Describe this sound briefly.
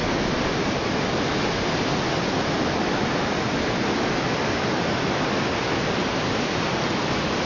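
Ocean surf breaking on a sandy beach, a steady rush of noise with wind buffeting the microphone.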